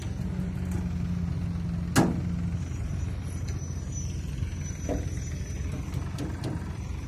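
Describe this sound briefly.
An engine running steadily with a low hum.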